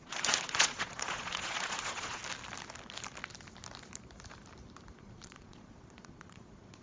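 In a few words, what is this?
plastic bag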